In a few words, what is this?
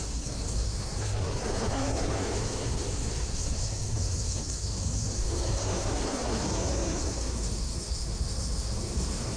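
waves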